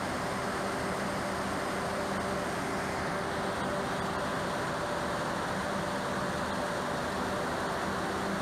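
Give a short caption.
Large diesel generator engines of a 3 MW power plant running: a loud, unbroken drone with several constant hum tones.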